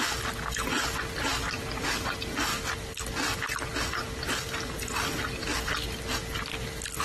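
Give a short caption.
Close-miked chewing of crunchy Fruity Pebbles cereal in milk: a steady run of small crunches and wet mouth clicks.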